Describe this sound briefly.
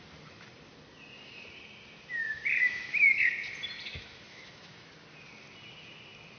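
Outdoor grassland ambience with birds calling.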